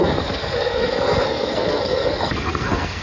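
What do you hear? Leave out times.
City street traffic noise.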